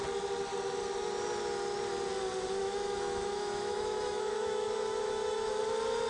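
Mini quadcopter's four Tiger MN1806 2300kv brushless motors spinning Gemfan 5030 two-blade props, a loud steady whine picked up by the camera on the quad itself. The pitch sags a little in the middle and climbs again near the end as the throttle changes.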